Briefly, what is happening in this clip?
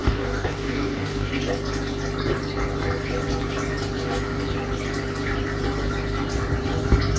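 Fish tank's water circulation: a steady pump hum with water trickling and splashing.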